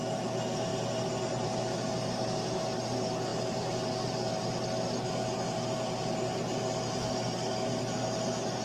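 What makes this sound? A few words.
laser engraver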